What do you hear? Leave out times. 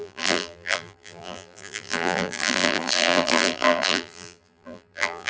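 Hand-work noise from wiring a plastic modular switch board: pliers clicking and snipping on 1.5 mm insulated copper wire, and the plastic board and its terminals rattling and clicking as the wire is handled. The sounds come in irregular bursts of clicks and rattles with quiet gaps between.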